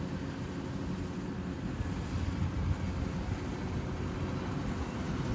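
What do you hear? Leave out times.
Kubota rice combine harvester running steadily while cutting rice: a continuous engine drone with a low hum.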